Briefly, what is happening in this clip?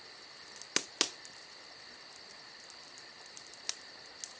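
Crickets chirping in a steady, high-pitched, fast-pulsing drone.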